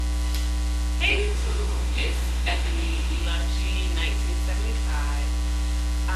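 Steady low electrical mains hum, with a woman's quiet talking over it.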